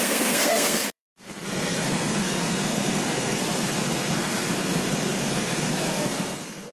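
Waterfall cascading over rocks into a plunge pool: a steady rush of white water. It cuts off abruptly just under a second in, resumes a moment later somewhat quieter for about five and a half seconds, then cuts off again near the end.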